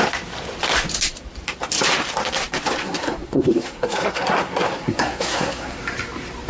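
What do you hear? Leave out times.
Clear plastic shrink wrap crinkling and rustling as it is pulled off a flat-pack table's boards, with a few light knocks of the parts being handled.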